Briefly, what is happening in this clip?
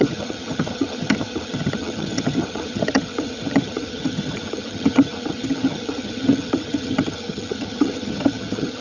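Plastic building bricks clicking and tapping as pieces are handled and pressed onto a model: many short, irregular sharp clicks.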